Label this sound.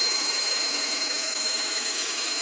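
bandsaw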